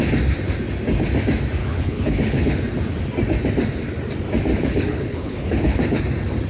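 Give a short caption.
Freight train cars rolling past close by.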